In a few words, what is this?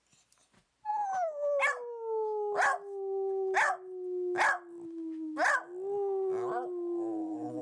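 dog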